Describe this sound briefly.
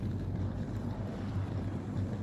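Wind rumbling on the microphone, steady and low, over the general noise of a busy city square.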